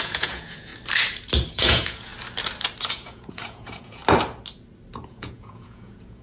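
Clear tape being handled and pressed down over a hard plastic cup holder part: a short rasp of tape at the start, then light clicks and several sharp knocks of the part and tape box on a wooden table, the loudest a little under a second into the second half.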